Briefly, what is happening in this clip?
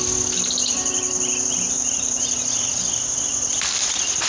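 Outdoor insect chorus, a steady high-pitched chirring whine.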